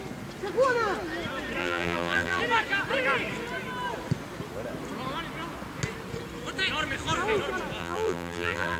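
Shouting voices of players and spectators on a football pitch during a match, with a few sharp knocks between the calls.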